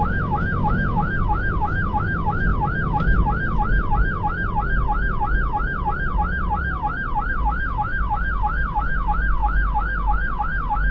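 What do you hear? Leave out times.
Fire engine's siren on a fast yelp.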